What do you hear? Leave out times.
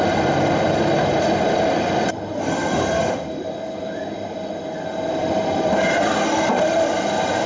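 CNC milling machine cutting metal with a large-diameter milling cutter: a steady, high whine over a dense grinding hiss.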